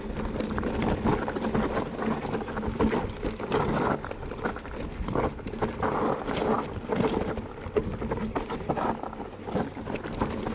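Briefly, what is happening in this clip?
Mountain bike ridden downhill on a trail: a steady rumble of tyres and rattling bike, broken by frequent sharp knocks.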